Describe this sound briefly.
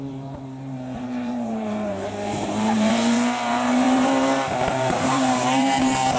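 Rally cars on a special stage, engines revving hard through the gears as they climb toward the spectator, the pitch rising and dropping at each gear change and growing louder as each car nears.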